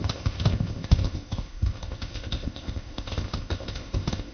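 Typing on a computer keyboard: a quick, uneven run of key clicks that stops near the end.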